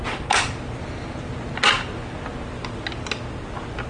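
Sharp clicks of a bent wire stand being fitted into a string trimmer's plastic guard: two louder clicks about a second and a half apart, then a few faint ticks.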